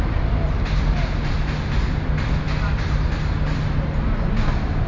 YiJiang Park, Taipei City - Holiday in the Park
Holiday in the Park, Sitting in the park, Traffic Sound, Birds sound, Many people leave to go back to the traditional holiday southern hometown
Please turn up the volume a little. Binaural recordings, Sony PCM D100+ Soundman OKM II
Zhongshan District, Taipei City, Taiwan, 4 April 2014